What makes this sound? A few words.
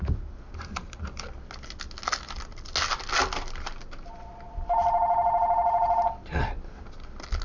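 telephone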